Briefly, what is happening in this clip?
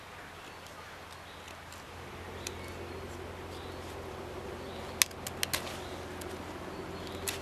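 Flat-ground carbon-steel knife (TLIM C578) whittling a small stick.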